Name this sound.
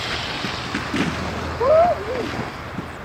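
vehicle engine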